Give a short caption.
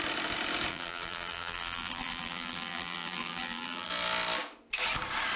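Red Ozito cordless impact wrench hammering engine-mount bolts tight into the car's chassis.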